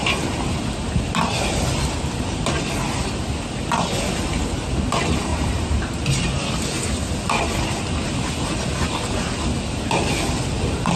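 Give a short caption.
Beaten eggs sizzling in hot oil in a wok while a metal wok ladle stirs them.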